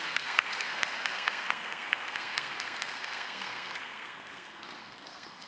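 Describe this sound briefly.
Audience applauding.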